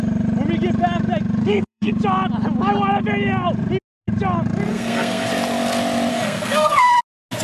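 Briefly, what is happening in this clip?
Small single-cylinder scooter and mini-bike engines at a street drag race.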